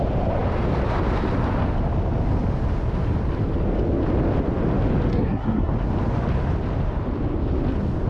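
Steady wind rushing over the microphone of a skier moving fast downhill.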